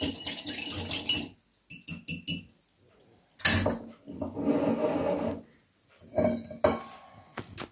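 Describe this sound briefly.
Small wire whisk stirring hot chocolate in a ceramic mug.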